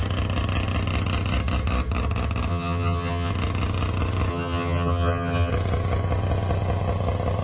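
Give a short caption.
Mazda RX-7's Wankel rotary engine running steadily with a fast, even exhaust pulse, holding a fairly constant speed with only slight rises and falls.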